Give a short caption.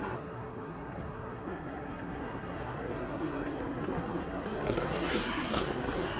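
Onboard audio from an R-Planes Pioneer FPV model plane in flight: rushing wind over the airframe with the high whine of its electric motor and propeller.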